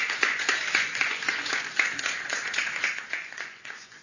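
Audience applauding, the clapping thinning out and fading near the end.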